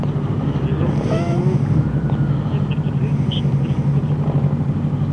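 Motorcycle engine idling steadily, a constant low hum, with faint distant voices about a second in.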